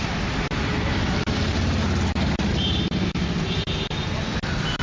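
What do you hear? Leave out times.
Street traffic running steadily: vehicle engines and road noise, with a few short high tones over it.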